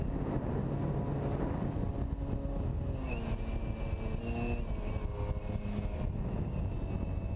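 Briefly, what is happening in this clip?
Electric motor and propeller of a foam delta-wing RC plane, heard from a camera mounted right behind the prop: a steady buzzing hum over wind rush, its pitch shifting down and back up as the throttle changes.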